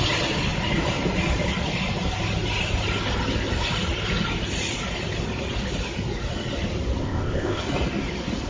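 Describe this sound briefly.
Freight train of tank cars rolling over the rails: a steady rush of wheel-on-rail noise that slowly grows quieter.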